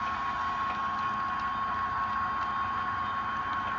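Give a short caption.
HO scale model boxcars rolling past on the track: a steady rolling noise from the wheels, with a constant high hum running through it and a few faint ticks.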